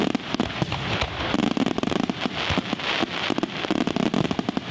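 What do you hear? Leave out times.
Aerial fireworks display.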